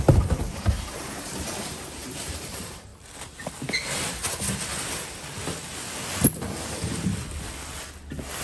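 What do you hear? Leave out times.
Cardboard box and plastic packaging being handled while a portable generator is unpacked: flaps and packing card pulled about, plastic wrap crinkling, with irregular knocks and bumps.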